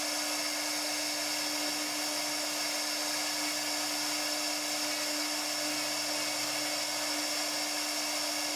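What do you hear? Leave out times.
Spindle of a Tiptop 1325 CNC router running at a constant speed while its carving bit cuts relief patterns into MDF board. It is a steady machine whine with a low hum under it and an even cutting hiss, unchanging throughout.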